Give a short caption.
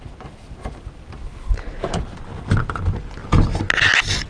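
Hands feeding a cable through the loosened plastic window frame and rubber seal of a UTV cab: scattered knocks, clicks and rubs.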